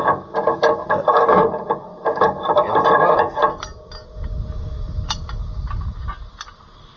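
Metal hardware on an Oliver 356 sickle mower being worked by hand as a new wooden pitman arm is bolted on: rapid clicking and rattling of a bolt, nut and tool for about four seconds. After that come a few single clicks over a low rumble.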